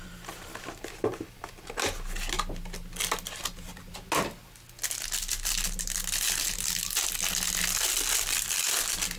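A sports-card box and pack being opened: a few sharp clicks and taps as the cardboard box is handled, then, from about halfway, the pack's wrapper being torn and crinkled. Faint throughout.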